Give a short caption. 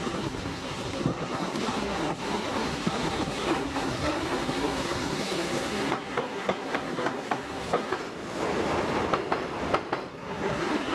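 Freight train hauled by a JNR Class EF81 electric locomotive passing close by on a steel truss bridge, growing louder as it approaches.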